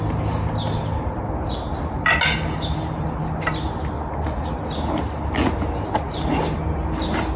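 Birds chirping a few times outdoors, the loudest call a quick falling chirp about two seconds in, over a steady low hum, with soft rustling of a canvas carry bag as a folded wooden camping cot is pushed into it.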